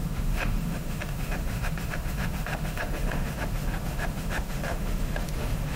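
Kitchen knife cutting down through a baked lemon-slice bar with a crumbly shortbread crust onto a wooden cutting board: a run of small crisp clicks and scratchy crunches, several a second, starting about half a second in. A steady low hum runs underneath.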